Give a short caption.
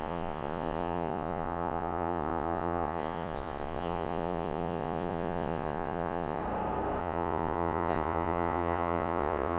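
Indoor go-kart heard from on board through a full lap: the motor runs continuously, its pitch climbing along the straights and dropping back into the corners.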